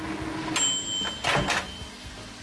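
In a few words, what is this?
microwave oven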